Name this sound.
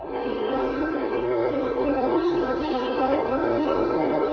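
train horn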